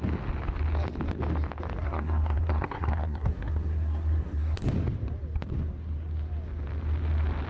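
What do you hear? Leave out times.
Fireworks display: a rapid, continuous series of aerial shell bursts banging and crackling over a steady low rumble.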